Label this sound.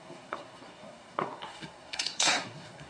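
clamps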